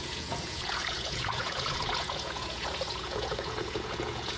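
Kitchen tap running into a stainless-steel sink as fish fillets are rinsed by hand in a glass bowl of water, with small splashes and trickles throughout.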